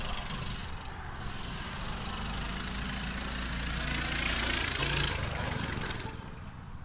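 A child's small motorbike running as it rides across the yard and passes close by. It is loudest about four and a half seconds in, its note sweeping as it goes past, then falls away sharply a second later.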